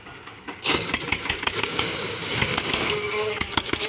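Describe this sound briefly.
Eicher 242 tractor's single-cylinder diesel engine running with a rapid, even thumping, its speed rising and falling as the front loader scoops and lifts crushed stone.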